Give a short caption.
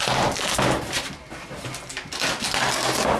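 Cardboard box being opened and its contents handled: flaps bent back and hands rummaging inside, a busy, irregular run of crackling, scraping and rustling.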